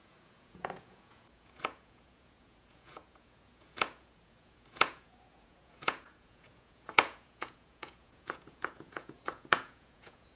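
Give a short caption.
Chef's knife chopping garlic cloves on a cutting board.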